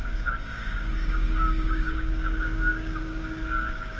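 A working boat's engine running steadily on deck: a continuous low rumble with a wavering, higher-pitched whine above it.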